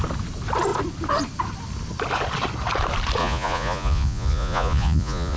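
A hooked bass thrashing at the water's surface on the line, a few short splashes followed by a longer stretch of splashing.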